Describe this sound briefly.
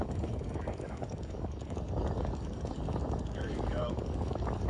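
Wind buffeting the microphone in a steady, loud low rumble.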